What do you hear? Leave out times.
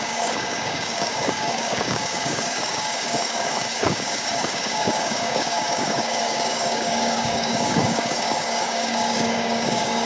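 Wood lathe running while sandpaper is held against the spinning turned wooden piece, giving a steady hiss over the motor's hum.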